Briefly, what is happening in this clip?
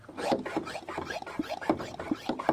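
Clicks and knocks of handling at the back of a truck.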